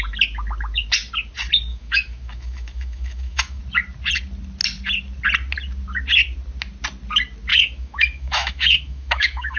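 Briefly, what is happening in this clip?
Male green budgerigar chattering: a steady run of quick chirps, sharp clicks and short squawks.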